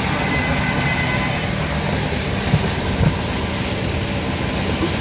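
Two short dull knocks about two and a half seconds in as a lidded clay cooking pot is set down on a clay stove, over a steady low background noise.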